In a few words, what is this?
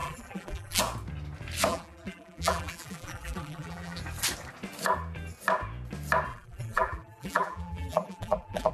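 knife chopping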